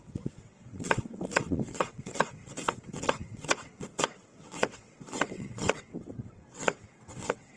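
A knife chopping food on a board in a steady run of sharp cuts, two to three a second, starting about half a second in.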